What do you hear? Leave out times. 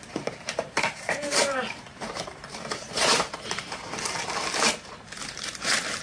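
Hands opening a Funko Mystery Mini blind box.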